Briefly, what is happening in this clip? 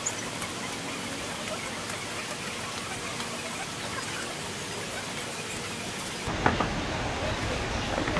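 Steady hiss of background noise with no clear source.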